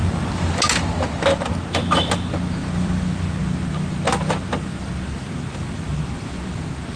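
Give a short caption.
Scattered clicks and knocks of parts and screws being handled as an amplifier is put back together.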